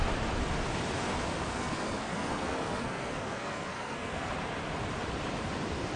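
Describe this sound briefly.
Ocean surf breaking on a rocky shore.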